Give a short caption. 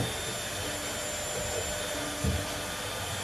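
Steady mechanical hum, like a household fan or air handler, under a few short dull thumps of paws and feet scrambling on a hardwood floor as two Samoyed puppies tug at a flirt pole.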